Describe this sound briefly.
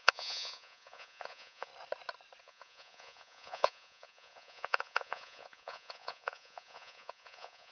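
Irregular light clicks and crackles from a handheld camera being carried along a woodland path: handling and walking noise.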